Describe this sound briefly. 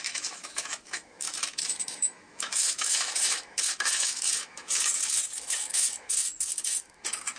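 Japanese yen coins clinking and jingling against one another in quick, irregular bursts as a hand rummages through and lifts them out of the bins of a homemade plastic-sheet coin sorter.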